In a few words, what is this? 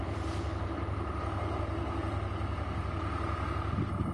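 locomotive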